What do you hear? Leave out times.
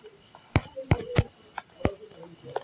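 Irregular sharp clicks, about a dozen, spaced unevenly: fingers tapping and scrolling on a phone's touchscreen. Faint low murmuring sounds come between the clicks.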